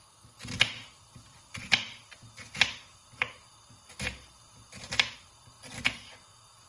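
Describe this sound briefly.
Kitchen knife slicing an onion on a plastic cutting board.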